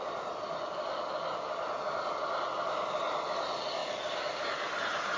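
HO-scale model steam locomotive and its train running along layout track, a steady rolling, whirring noise from the wheels on the rails and the motor.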